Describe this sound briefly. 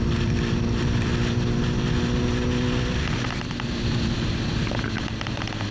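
Suzuki GSX-R1000's inline-four engine running at cruising revs.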